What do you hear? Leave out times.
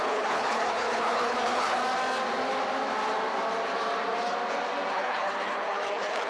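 A pack of historic Can-Am V8 and 2-litre sports racing cars accelerating hard together, many engines revving up through the gears at once.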